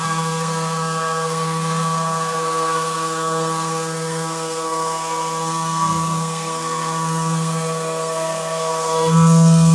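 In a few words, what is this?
therapy device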